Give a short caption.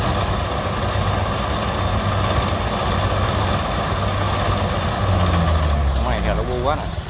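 Diesel engine of a rice-field machine running steadily. A little before the midpoint it slows with a falling pitch and goes quieter.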